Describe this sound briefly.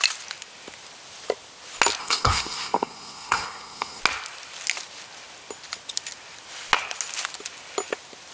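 Hatchet chopping into a log.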